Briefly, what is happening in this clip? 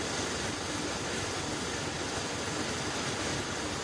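Steady rush of compressed air from a gravity-feed paint spray gun as paint is sprayed.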